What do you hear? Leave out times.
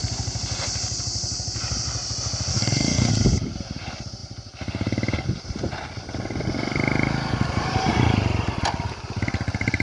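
A Bajaj Kawasaki 4S Champion's single-cylinder four-stroke engine running at low speed under a learner's throttle, its note swelling and easing as the bike passes, turns and rides off.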